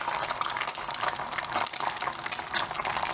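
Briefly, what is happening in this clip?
Scattered clicks and taps of cookware on a gas stove.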